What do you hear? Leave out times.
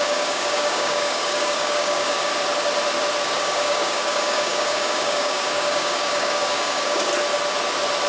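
Tack welding stainless steel spoons with an electric arc welding torch: a steady hum with a high whine runs throughout.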